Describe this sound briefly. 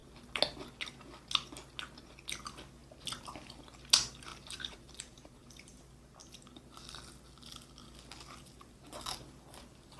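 Close-up chewing and biting of crispy Korean fried chicken.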